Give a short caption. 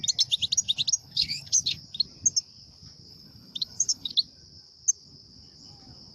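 European goldfinches calling.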